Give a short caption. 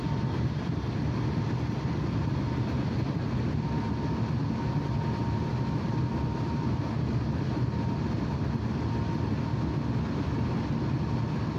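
Steady rumble of a Eurobahn regional train running at speed, heard from inside the passenger car, with a faint high whine that comes and goes.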